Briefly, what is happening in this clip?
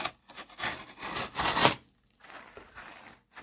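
Utility knife blade cutting and scraping through the cardboard backing of a plastic blister pack, with crinkling and tearing of the card and plastic.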